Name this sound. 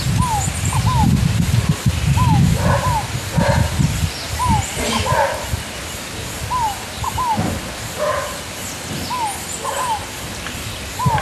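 animal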